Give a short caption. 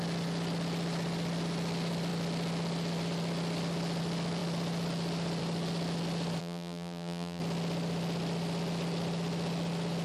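De Havilland Canada DHC-2 Beaver's nine-cylinder radial engine and propeller running steadily in cruise flight, heard loud from inside the cabin as a constant drone with a strong low hum.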